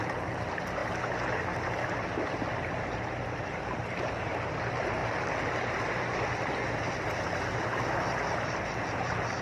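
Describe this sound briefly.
Steady rushing noise of moving water, with a low steady hum beneath it and a few faint clicks.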